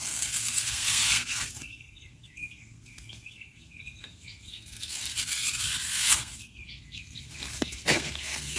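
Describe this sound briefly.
A thin metal blade scraping and slicing through damp packed sand, in irregular gritty strokes as crumbs fall away.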